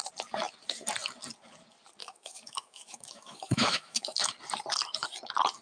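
A puppy licking and mouthing at a face close to the microphone: scattered soft wet smacks and clicks, with a louder cluster about three and a half seconds in.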